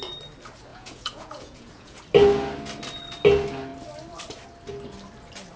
Osaka, Tennōji district, Shitennoji Temple area - shrine procedure
shrine visitors throwing coins, ringing a bell and splashing a holly statue with water.
31 March 2013, 11:27